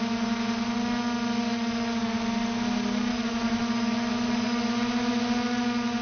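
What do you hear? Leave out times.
Steady motor-and-propeller hum from the aircraft carrying the camera, one even pitch with a stack of overtones.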